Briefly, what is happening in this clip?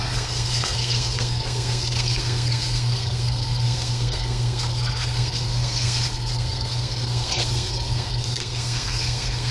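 Paper pages of a coloring book being turned and handled, with scattered soft rustles and brushes, over a steady low hum and hiss.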